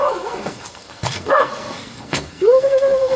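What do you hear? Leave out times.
A dog whining and yelping: short sharp cries.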